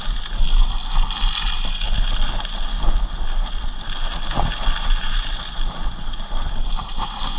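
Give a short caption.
Mountain bike rolling along a dirt trail: tyres on packed earth and gravel, with small rattles and knocks from the bike over bumps and a low rumble of wind on the microphone.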